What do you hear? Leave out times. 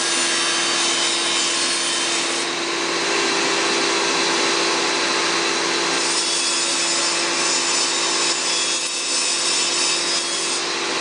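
Table saw running steadily, ripping thin slivers off a scrap of teak in two cuts.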